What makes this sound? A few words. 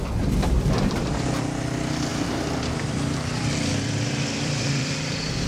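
truck engine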